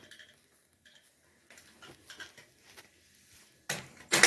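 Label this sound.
washing machine drum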